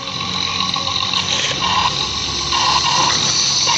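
Small electric motor and plastic gearbox of a wired remote-control toy excavator whirring as its arm and bucket move, with a few brief swells in the sound.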